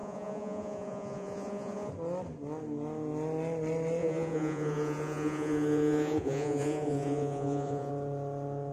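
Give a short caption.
Long-tail boat engines running flat out as three boats pass in turn.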